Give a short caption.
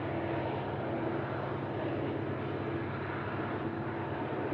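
Four BNSF diesel-electric locomotives hauling a loaded coal train: a steady low engine drone that grows louder as the train approaches.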